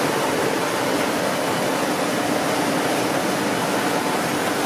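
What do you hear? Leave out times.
Steady factory machinery noise: an even, continuous hiss with a faint hum under it and no distinct strokes or rhythm.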